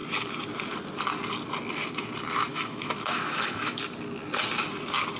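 Small plastic parts bag crinkling and rustling as tiny self-tapping screws are taken out of it, with scattered light clicks. The two sharpest clicks come about a second and a half apart, midway through.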